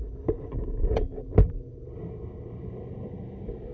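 Muffled underwater sound through an action camera's waterproof case submerged in a reef aquarium: a steady low hum and rumble, with three or four sharp knocks of the hand-held case in the first two seconds, the loudest about one and a half seconds in.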